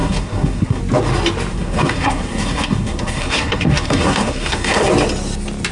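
Handling noise at a wooden cabinet: scattered light knocks, clicks and rubbing as a hand pushes the LED drawer luminaire's cable and plug through a hole drilled in the cabinet's back panel.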